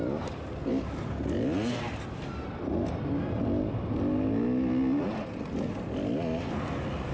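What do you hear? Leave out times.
Dirt bike engine heard from on the bike, revving up and falling back again and again as the throttle is opened and shut over the obstacles.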